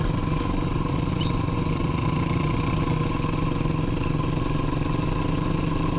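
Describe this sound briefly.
Sport quad (ATV) engine running at a steady trail pace, heard from the rider's seat, with brief dips in pitch a few times as the throttle eases and opens again.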